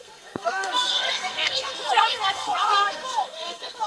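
Voices calling and shouting across a field hockey pitch, fairly high-pitched. A sharp knock comes about half a second in, like a stick striking the ball.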